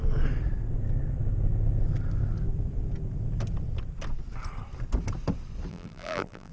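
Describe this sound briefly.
2008 Ford Ranger engine running as the pickup is driven slowly across a lot, heard from inside the cab.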